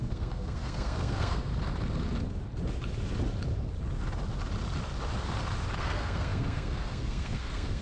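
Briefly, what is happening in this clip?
Wind buffeting the microphone during a ski run, a loud steady rumble, with skis hissing and scraping over packed snow.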